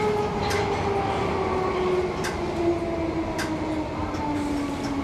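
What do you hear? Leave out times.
Bakerloo line 1972 Mk2 Stock tube train slowing into a station, heard from inside the carriage.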